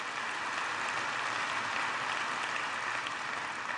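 Large audience applauding: a steady, even clatter of many hands that eases slightly near the end, with a faint steady high tone underneath.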